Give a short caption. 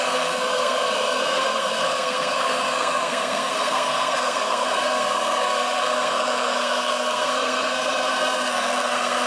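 Steady whine of the small electric motors and hydraulic pump of a radio-controlled Liebherr R 956 excavator working its saw head.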